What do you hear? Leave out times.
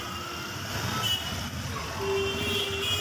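Dense street traffic.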